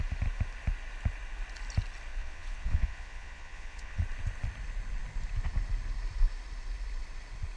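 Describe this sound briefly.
Steady rush of river water pouring over a low concrete weir, with irregular low rumbles on the microphone coming and going.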